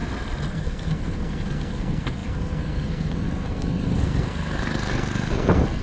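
Hero XPulse 200 motorcycle engine running at low speed over gravel, with a brief louder clatter about five and a half seconds in.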